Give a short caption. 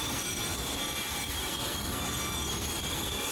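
Business-jet turbine engines running on the ramp with the aircraft standing still: a steady high whine over an even rush of jet noise.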